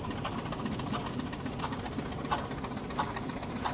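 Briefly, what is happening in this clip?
Small Murray Iron Works 4-horsepower stationary steam engine with a vertical boiler, running steadily under belt load.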